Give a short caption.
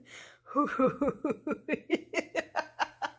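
A person laughing: a short falling laugh.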